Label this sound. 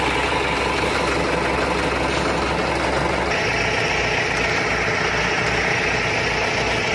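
excavator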